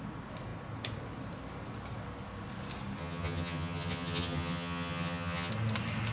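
A single small click about a second in as the Xperia Z2's battery flex connector is unclipped, then a run of crackling and sharp ticks from about halfway as the battery is peeled up off its adhesive.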